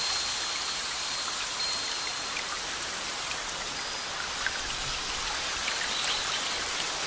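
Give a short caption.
Steady splashing and pattering of running water, as of a small stream over rocks, with many small drip-like ticks. A few short, high bird notes come and go over it.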